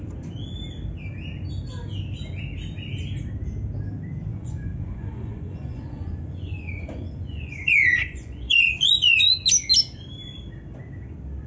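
Black-breasted oriental magpie-robin (kacer) singing: soft scattered whistles and chirps at first, then about two-thirds of the way in a loud, fast run of rising and falling whistled notes lasting about two seconds. A low steady hum sits underneath.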